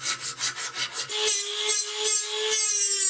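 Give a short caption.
An angle grinder with a sanding disc runs steadily against a wooden knife handle.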